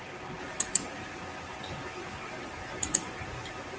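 Computer mouse clicking: two quick double clicks about two seconds apart, with near silence between them.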